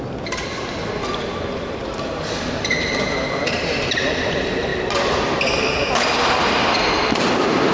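Badminton rally: rackets striking the shuttlecock in sharp cracks, with court shoes squeaking in short high-pitched chirps between the hits. About five and a half seconds in, a louder rush of noise comes up for a couple of seconds.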